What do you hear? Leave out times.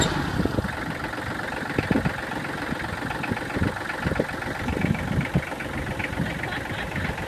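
Kubota compact diesel tractor engine idling steadily.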